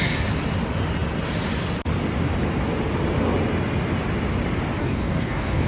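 Steady low outdoor rumble, broken for an instant about two seconds in.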